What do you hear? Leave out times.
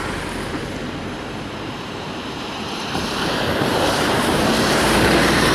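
Heavy vehicles passing in the street.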